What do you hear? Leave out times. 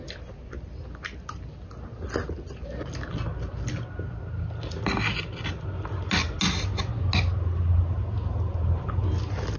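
A person chewing close to the microphone, with scattered sharp crunches from fried vegetable tempura.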